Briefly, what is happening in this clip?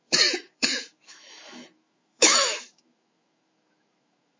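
A person coughing.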